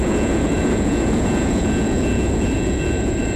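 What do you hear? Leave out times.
Freight cars rolling past at speed: a steady rumble of steel wheels on rail.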